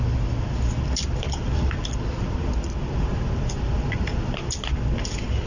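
A person chewing a mouthful of rice and squid adobo, with scattered short clicks of a metal spoon against a plastic food container, over a steady low hum.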